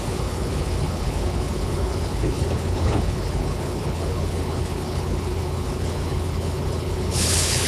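Hankyu train's sliding passenger doors closing, meeting with a light thump about two and a half seconds in, over the steady hum of the standing train. Near the end a sudden loud, steady hiss of air starts.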